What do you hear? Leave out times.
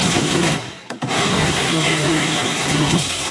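Cordless power ratchet running in four short bursts, driving in a bolt.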